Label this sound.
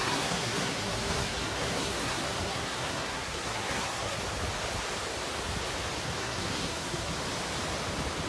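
ocean waves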